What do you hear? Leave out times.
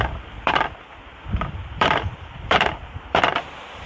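Cleaver chopping raw chicken on a round wooden chopping block.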